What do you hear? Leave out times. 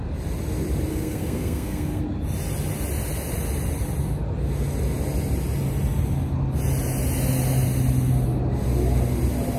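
Deep, forceful Wim Hof Method power breathing by a group.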